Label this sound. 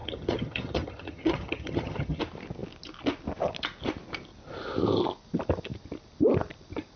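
person drinking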